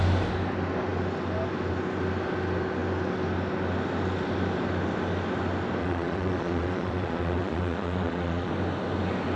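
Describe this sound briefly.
Steady jet noise from the Airbus A300-600ST Beluga's twin turbofans as the freighter rolls on the runway and taxis, with an even low pulsing underneath.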